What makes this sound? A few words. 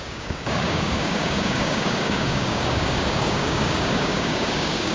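waterfall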